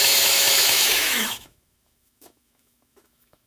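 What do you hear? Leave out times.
Horizontal belt grinder running with a worn 400-grit belt over a small wheel, grinding the half stop on a pocket-knife blade's tang.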